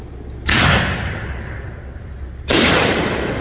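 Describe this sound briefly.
Four aerial shell bursts from a 'Disco Ball' consumer firework cake.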